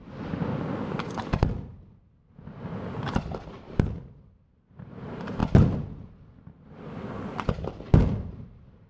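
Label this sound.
fireworks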